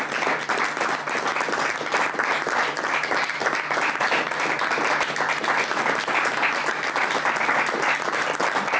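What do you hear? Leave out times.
Audience applauding.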